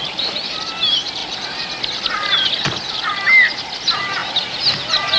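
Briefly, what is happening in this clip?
A rock striking the top of a wooden stake as it is driven into the ground.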